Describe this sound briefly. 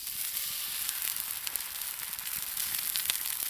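Eggs frying in hot grease in a cast iron skillet over a campfire: a steady sizzle with many small sharp pops, the pan already very hot.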